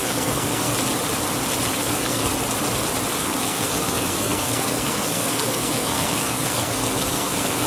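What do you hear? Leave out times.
Steady rain falling, an even hiss of rainfall with no let-up.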